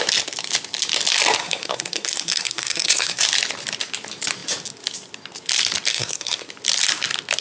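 Trading card pack wrappers being torn open and crinkled in the hands, in irregular rustling bursts, loudest about a second in.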